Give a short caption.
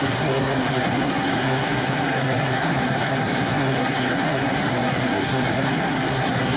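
A steady mechanical hum with a constant low tone, unchanging throughout, with no distinct calls or knocks.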